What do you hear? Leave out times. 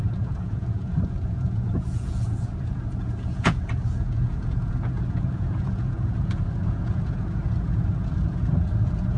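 Engine of a 2015 Audi S3, a turbocharged 2.0-litre four-cylinder, heard from inside the cabin while it drives slowly: a steady low drone over tyre noise, with a few sharp clicks.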